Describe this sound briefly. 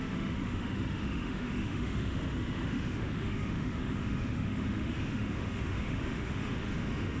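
Motorboat under way, its engine running steadily with water rushing in the churning wake.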